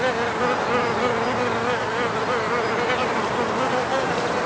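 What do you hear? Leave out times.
Wild bees buzzing around their hive, several at once. The wingbeat hum wavers up and down in pitch and swells and fades as individual bees fly close and away.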